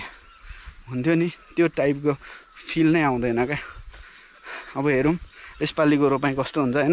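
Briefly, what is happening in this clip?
A steady high-pitched insect chorus, with a man's voice talking in short phrases over it.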